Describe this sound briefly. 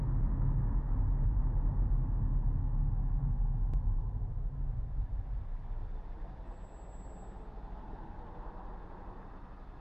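Road noise inside a moving car.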